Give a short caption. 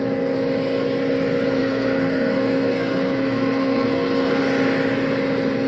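John Deere 9780i CTS combine harvester running as it harvests rice: a steady machine drone with several steady whining tones.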